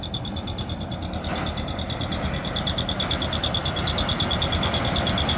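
Narrow-gauge mini train's engine running and growing louder as it approaches, over a steady, rapidly pulsing high-pitched tone.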